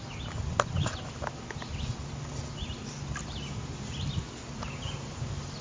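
Small songbirds chirping over and over in short phrases, over low sloshing of water as a schipperke wades through the shallows, with one sharp click about half a second in.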